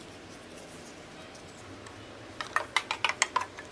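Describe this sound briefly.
Hand food-preparation sounds.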